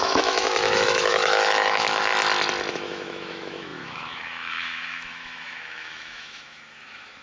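Paramotor's two-stroke engine and propeller passing close, loud at first. About three seconds in the pitch drops as it throttles back to land, and the sound fades away.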